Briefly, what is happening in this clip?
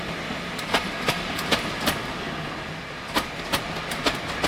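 Preserved steam train approaching and passing.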